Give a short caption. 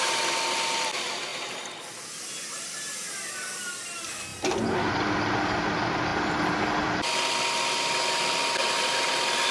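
Metal lathe running with a starter motor armature shaft turning in its chuck, a steady whine over the machine noise.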